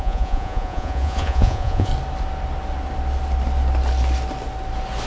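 Cardboard packaging being handled as a box slides out of its cardboard sleeve, with two light knocks about a second and a half and two seconds in.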